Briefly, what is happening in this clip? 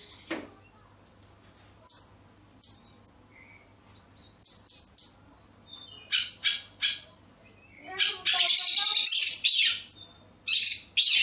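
Oriental magpie-robin (kacer) singing.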